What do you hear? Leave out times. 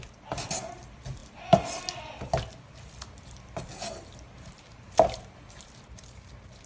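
A wooden spatula stirring a wet mixture of grated beetroot and carrot in milk in a non-stick wok.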